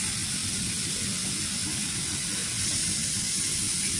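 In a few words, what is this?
tap water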